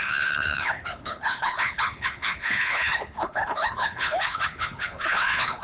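People laughing loudly with shrieks and squeals, in quick bursts.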